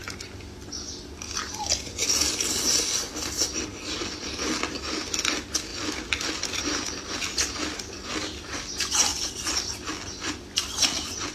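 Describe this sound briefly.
Close-miked biting and crunching of a clear ring of ice, with many irregular crisp cracks and crunches.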